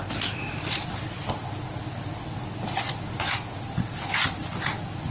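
Panini stickers being leafed through by hand, one sticker at a time slid off the stack and tucked behind the others. It gives about ten short, papery flicks and rubs at an uneven pace.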